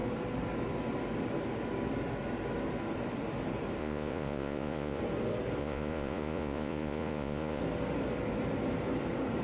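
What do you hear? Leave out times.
Distant jet aircraft passing.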